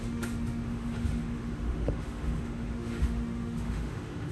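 1996 Impala SS's 5.7-litre LT1 V8 idling steadily with the air conditioning running, a steady low rumble with an even hum and a few faint clicks.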